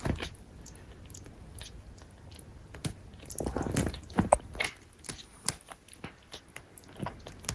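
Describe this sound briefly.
Newborn American Bully puppy suckling milk from a baby bottle: faint, irregular clicks and smacks of sucking.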